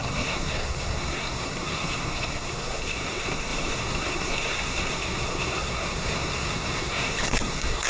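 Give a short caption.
Steady outdoor night ambience.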